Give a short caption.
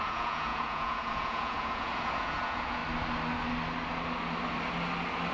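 Transport for Wales diesel multiple unit moving slowly through the station under power.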